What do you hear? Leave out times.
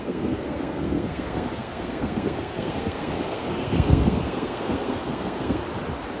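Ocean surf breaking on a sandy beach, a continuous wash of waves.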